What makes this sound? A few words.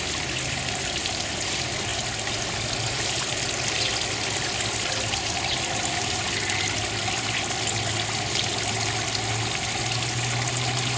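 water sprayer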